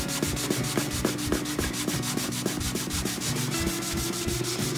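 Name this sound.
cloth rubbing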